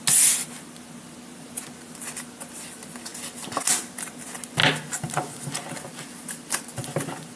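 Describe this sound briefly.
Tarot cards shuffled by hand: short papery riffles and slides with scattered taps and clicks.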